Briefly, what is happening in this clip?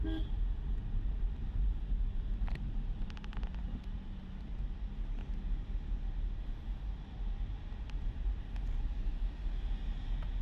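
A car on the move, with a steady low rumble from the engine and road.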